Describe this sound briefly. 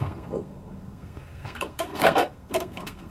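Seven or eight light, irregularly spaced taps of a tool on the snap ring of a motorcycle clutch master cylinder held in a vise, seating the ring in its groove. The taps are kept gentle so the snap ring does not snap.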